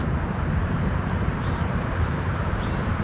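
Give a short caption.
Steady low rumble of wind on the microphone over open water.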